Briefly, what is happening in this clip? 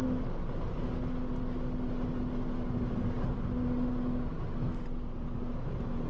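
Car engine droning steadily at highway speed over road and tyre noise, heard from inside the car.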